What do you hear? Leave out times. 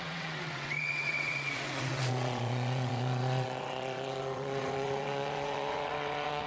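Renault Clio rally car's engine revving hard through a bend.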